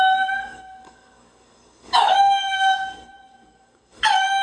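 Ring-tailed lemur calling: long pitched calls about every two seconds, each dropping quickly at the start and then held on one steady pitch for about a second. One call is already sounding at the start and ends about a second in, a second comes about two seconds in, and a third begins near the end.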